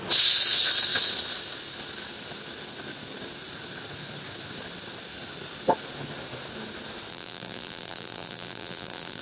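A short burst of gas hissing from the nozzle of a Jasic LS-15000F handheld laser gun starts suddenly about half a second in and fades away over a second or so. After that there is only a faint steady background with one small click.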